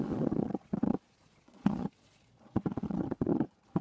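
Skis scraping over snow in rough, uneven bursts of noise, which stop for a while after about a second and come back near the end.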